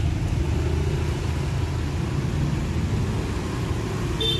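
Steady low rumble of jammed road traffic: car and motorcycle engines running as vehicles creep past. A short high chirp sounds near the end.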